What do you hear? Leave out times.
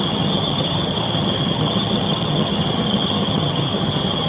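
Night chorus of crickets and other insects: several steady, high-pitched trills overlapping without a break.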